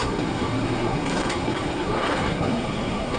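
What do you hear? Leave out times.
Home Decorators Collection Windward ceiling fan running with a steady whir of motor and moving air.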